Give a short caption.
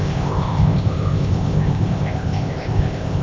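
Busy city street ambience: many people talking over one another, with cars passing close by and a steady low hum underneath.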